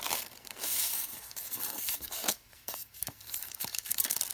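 Cardboard box and packing handled and pulled open: irregular rustling, scraping and crinkling, with a few sharp clicks.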